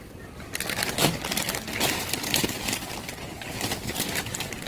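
Plastic wrapping on packs of rice noodles crinkling as they are handled. A rapid, uneven run of rustles and crackles starts about a second in.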